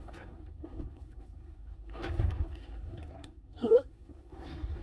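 Freezer paper rustling softly as a gloved hand lays it flat and smooths it on a table. About three and a half seconds in there is one short, sharp sound, the loudest moment.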